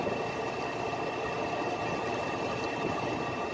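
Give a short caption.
Fishing boat's engine running steadily.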